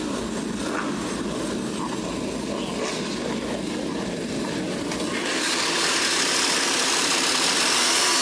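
Racing superbike engines running on the starting grid. About five and a half seconds in, the sound turns brighter and harsher as the engines rev harder.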